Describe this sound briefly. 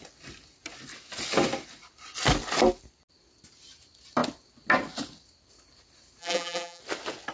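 Dry wooden sticks and branches knocking and cracking against each other as they are handled and gathered, with dry leaves crunching and rustling underfoot.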